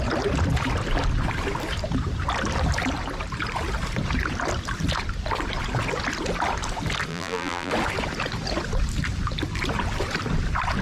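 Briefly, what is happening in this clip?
Double-bladed kayak paddles dipping into calm creek water.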